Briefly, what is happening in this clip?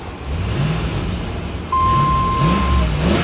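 Dodge Ram 1500's 5.7-litre gasoline V8 idling.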